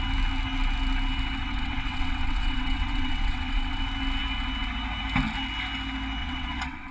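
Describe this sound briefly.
Motorcycle engine running steadily at low revs while the bike moves slowly.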